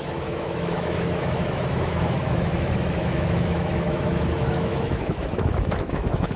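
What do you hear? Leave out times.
Ferry's engine running steadily, with a constant rushing noise over it.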